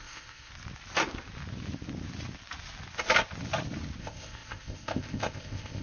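Folding bench with a bamboo top and aluminium legs being unfolded and set down on grass: a few sharp clacks and knocks, the loudest group about halfway through, over a steady patter of rain on the tarp.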